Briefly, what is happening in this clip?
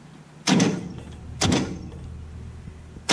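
The Massey Ferguson 135's Continental gas engine being bumped over with the starter motor in four short jabs, each a brief burst that cuts off quickly. Each bump turns the engine a little, to bring the distributor cam onto the high point that opens the new points for gapping.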